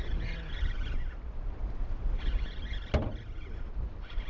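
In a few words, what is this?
fishing reel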